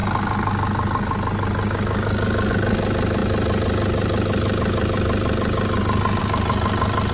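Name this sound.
diesel engine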